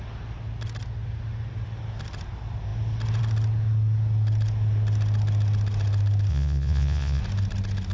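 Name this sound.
aircraft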